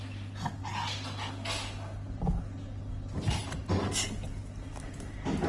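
A fennec fox scrambling at a cat's fabric hammock in a wire crate: rustling and scuffing of quilted fabric, with sharp thumps about two and three seconds in, over a steady low hum.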